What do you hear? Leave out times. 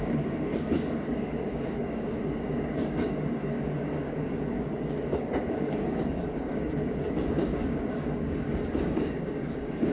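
KiHa 54 diesel railcar running along the line, heard from inside its cab: a steady engine and running noise, with now and then a click from the wheels over the rail joints.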